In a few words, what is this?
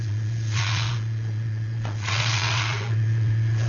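hiss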